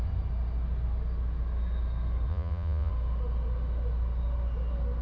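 Steady low rumble of a train in motion, running evenly throughout.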